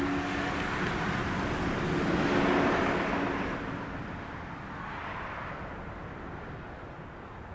Lane Motor Museum, Nashville, Tennessee, USA - Lane Motor Museum
Outside Lane Motor Museum
Tennessee, United States, 14 March 2022